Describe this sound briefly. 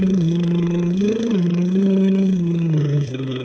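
A man humming a slow vocal exercise with his lips closed, in long held notes.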